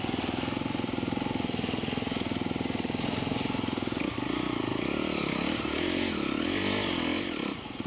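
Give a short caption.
Enduro dirt-bike engines running close up on a rough trail, the note rising and falling with the throttle.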